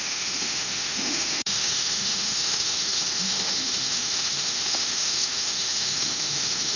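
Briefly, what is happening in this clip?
Fish pieces frying in hot oil in a nonstick pan, a steady sizzle, with now and then a light scrape or tap of a flat spatula turning them.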